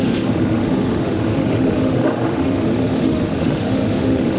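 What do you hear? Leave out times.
Steady loud roar of a commercial kitchen's ventilation and machinery, with a constant low hum and a few faint clinks.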